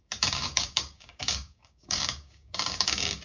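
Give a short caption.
A cloth-wrapped rod scrubbed back and forth inside the stripped compression cylinder of an Air Arms TX200 air rifle.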